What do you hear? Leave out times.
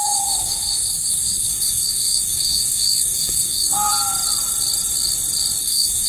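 Crickets chirping in a fast, steady pulse over a high insect hiss.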